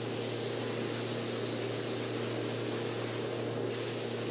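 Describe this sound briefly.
Gravity-feed paint spray gun hissing steadily with compressed air as a coat is sprayed, over a steady low hum.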